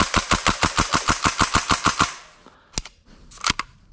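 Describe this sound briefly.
Gas blowback airsoft Tec-9 firing. There are long full-auto bursts of rapid shots, each shot with the slide's blowback clack.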